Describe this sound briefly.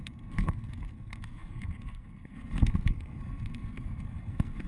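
Specialized mountain bike ridden fast downhill on a dirt and grass trail.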